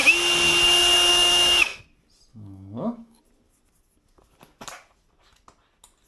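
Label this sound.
drill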